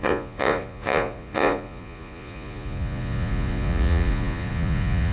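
Five sharp knocks in quick succession as the axe head is driven down onto its new wooden handle, seating it. From about three seconds in there is a low rumble.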